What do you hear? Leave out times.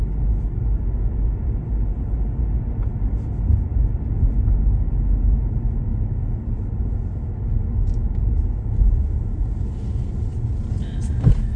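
A car driving, heard as a steady low rumble of engine and tyre noise.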